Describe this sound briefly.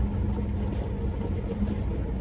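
A steady low mechanical hum with a constant tone, like a motor running in the background, and a few brief soft scuffs.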